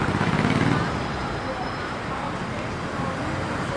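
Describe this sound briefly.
Road traffic on a city street.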